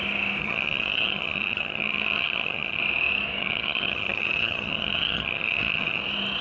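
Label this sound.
animal chorus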